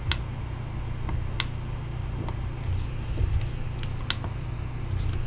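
A handful of sparse, sharp clicks from a computer keyboard and mouse, over a low steady hum.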